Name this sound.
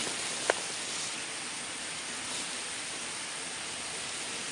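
ambient noise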